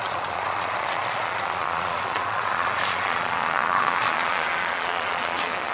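Small fire of rain-soaked kindling burning in a StoveTec rocket stove: a quiet, steady rush with a few faint crackles.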